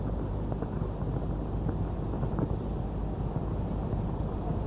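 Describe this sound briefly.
Hoofbeats of a show-jumping horse cantering on sand arena footing, over a steady low rumble.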